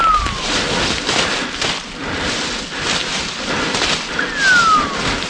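Footsteps pushing through dry leaves and brush with a steady crackling rustle, and twice a short falling whistle-like tone, about five seconds apart.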